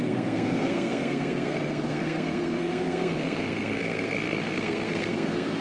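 Street traffic with motor rickshaw (tuk-tuk) engines running steadily, heard from a moving vehicle. A faint high whine comes and goes in the middle.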